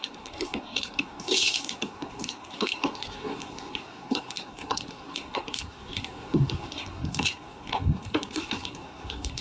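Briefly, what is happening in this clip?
Sparrow chicks pecking at food, an irregular stream of small taps and cracks, with a few brief rustling flurries.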